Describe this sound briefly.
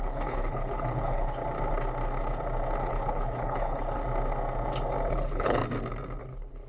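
Foxbat A22LS light aircraft's Rotax 912 four-cylinder engine running steadily at taxi power, heard from inside the cockpit.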